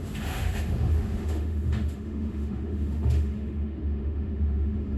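Inside a moving elevator car: a steady low rumble as the car travels upward, with a few short clunks.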